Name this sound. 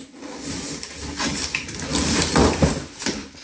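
cardboard box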